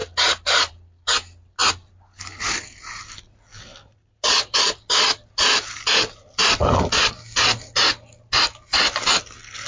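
Rubberized undercoating being sprayed in short bursts, about twenty trigger pulls, several a third of a second apart, with a couple of longer sprays among them.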